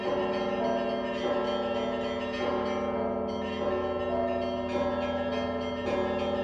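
Church bells ringing a peal: several bells struck in quick succession, their tones ringing on and overlapping.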